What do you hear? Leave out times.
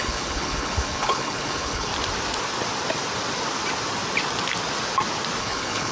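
Clinks and taps of metal camp cookware: a spoon knocking in a metal mug and a lid being fitted, over a steady rush of flowing water.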